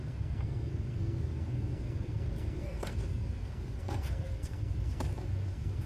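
Tennis ball being struck by rackets and bouncing on a hard court during a rally: a handful of sharp pops, over a steady low rumble.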